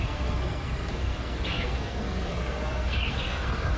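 Outdoor ambience: a bird gives short chirps twice, over a steady low rumble.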